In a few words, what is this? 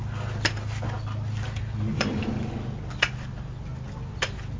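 hoof knife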